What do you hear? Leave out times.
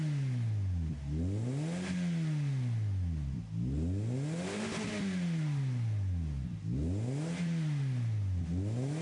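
Toyota Vios four-cylinder engine revved repeatedly through an aftermarket exhaust, the note rising sharply and dropping back each time.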